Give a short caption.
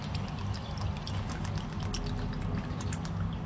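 Coconut milk poured from a small carton into a hot skillet of curry rice, with many small crackles from the simmering pan over a steady low hum.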